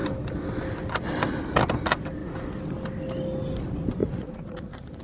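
Small metal clicks and taps of bolts, nuts and bracket hardware being handled as nuts are fitted onto the bolts of a solar panel tilt bracket on a van's roof rail. The clicks come in a cluster over the first two seconds and then thin out, over a faint steady hum.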